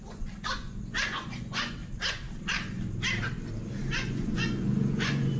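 Small puppy barking angrily in short, sharp yaps about twice a second over a steady low growl that swells toward the end.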